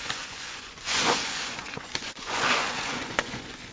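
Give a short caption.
A soap-soaked sponge squeezed by hand through thick dish-soap foam.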